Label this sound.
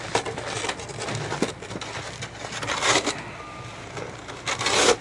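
snow shovel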